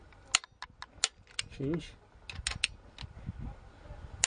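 Sharp, separate clicks of a click-type torque wrench and its ratchet as cylinder head bolts are pulled up to 80 N·m, the second tightening stage. A short wavering sound comes about two seconds in.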